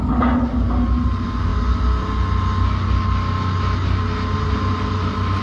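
Diesel engines of a tracked excavator and a farm tractor running steadily, with a thin steady whine as the excavator swings its empty grapple back. A few bits of soil and branches clatter into the steel dump trailer in the first half second.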